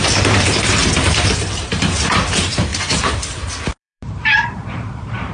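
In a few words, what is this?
cat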